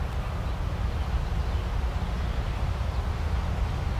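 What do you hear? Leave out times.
Wind buffeting the microphone as a steady low rumble, with a rustle of leaves and a few faint bird chirps.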